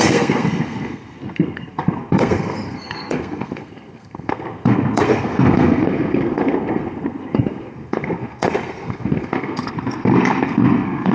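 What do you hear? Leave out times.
Many fireworks going off at once in the distance: a dense run of sharp bangs, pops and crackles, often overlapping, with low booming swelling and fading between them.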